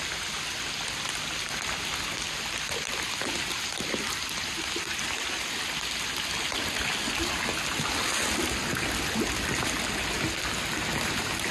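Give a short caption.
Steady rain falling on pond water, a soft even hiss dotted with many sharp close taps of drops striking nearby.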